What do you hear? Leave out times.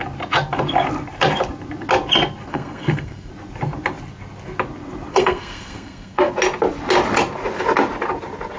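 Irregular metallic clicks, clinks and knocks, with some rubbing, from hands and tools working the mounting fittings as an oil burner is fitted onto a boiler.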